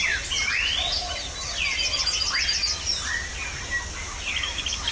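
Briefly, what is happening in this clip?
Outdoor birdsong ambience: many birds chirping, whistling and trilling over one another above a steady low rumble.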